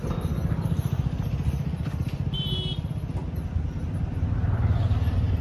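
A motor vehicle engine running close by, a steady low rumble that grows louder about four and a half seconds in, with one brief high chirp near the middle.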